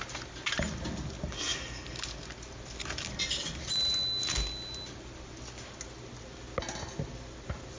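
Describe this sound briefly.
Budgerigars busy in their cage: scattered light clicks, taps and rustling from beaks and feet on perches, bars and toys. A brief high whistle comes late on.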